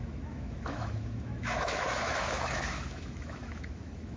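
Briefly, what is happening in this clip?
Pool water splashing as a swimmer does a front flip and a back flip.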